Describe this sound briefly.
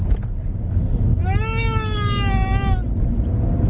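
Steady low road rumble inside a moving car's cabin.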